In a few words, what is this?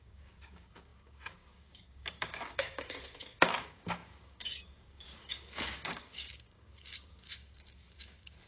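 metal parts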